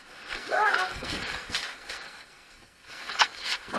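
Footsteps climbing stone stairs: scuffs and a few sharp steps, the last ones about three and a half seconds in, with a brief bit of a man's voice about a second in.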